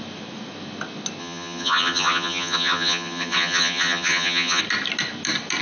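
Hot milk poured from a bottle into a glass of beaten egg yolk, rum and sugar, starting about one and a half seconds in, with splashing and a run of sharp clicks. Near the end, a glass stirring rod clicks against the glass as the drink is stirred.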